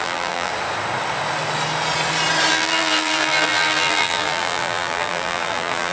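Radio-controlled flying-wing model of an Avro Vulcan passing close in flight: its motor and propeller rise to a whoosh about two and a half to three and a half seconds in, then fade, over a steady background hiss.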